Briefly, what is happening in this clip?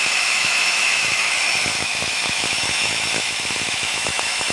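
Makita electric jigsaw running on a test, a high motor whine with a fast clatter of the blade mechanism.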